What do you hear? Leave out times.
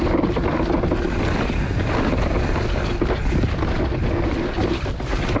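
Wind rushing over a point-of-view camera's microphone, mixed with the tyre and trail noise of a mountain bike (a mullet-setup Propain Spindrift) descending dirt singletrack at speed. The steady noise dips briefly a few times.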